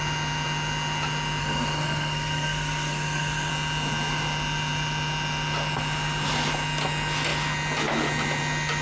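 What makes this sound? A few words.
mains hum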